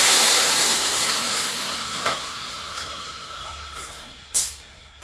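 Pressurised refrigerant blowing out of the Nissan Altima's still-charged A/C system at the damaged condenser: a loud hiss that fades steadily, with a faint whistle on it in the middle. A few clicks and one louder knock come near the end.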